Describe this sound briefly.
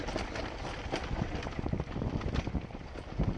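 Single-cylinder engine of a 2014 KTM 690 Enduro R motorcycle running on a rough downhill trail. Irregular knocks and rattles from the bike run through it the whole time.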